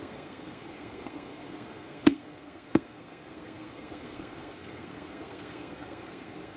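Two sharp knocks about two-thirds of a second apart, the first louder, over a steady background hiss.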